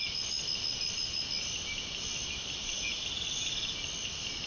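Crickets chirping at night: high-pitched pulsing trills repeating over a steady, higher insect chorus.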